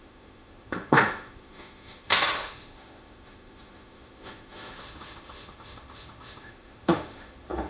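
A few light knocks and clatters of hand tools and small metal parts being set down on a paper-covered table, the loudest about two seconds in, with faint rustling and ticking in between.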